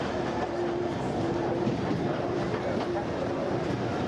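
Crowd chatter over the rumble and clatter of a fairground ride running on its rails, with a steady hum that breaks off and comes back.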